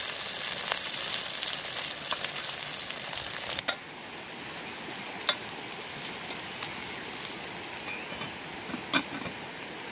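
Chicken feet and cabbage sizzling in a pot over a wood fire, stirred with a wooden spoon. About three and a half seconds in, the crackly sizzle drops to a softer steady hiss, with a single tap and then a few metal clinks near the end as the lid goes onto the pot.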